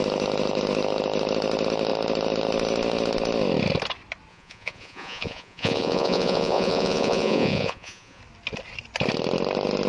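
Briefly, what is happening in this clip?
Makita 28cc top-handle chainsaw's two-stroke engine on a test run.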